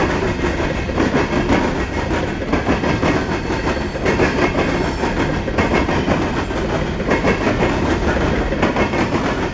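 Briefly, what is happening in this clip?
Steel-wheeled coal hopper cars of a freight train rolling past close by: a steady loud rumble with frequent wheel clicks and clacks.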